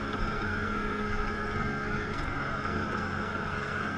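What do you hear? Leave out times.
Kubota B2710 compact tractor's three-cylinder diesel engine running steadily, driving a BearCat 540 chipper/shredder through the PTO, with a steady high whirr from the spinning chipper.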